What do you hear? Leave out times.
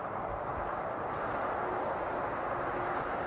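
Steady motorway traffic noise.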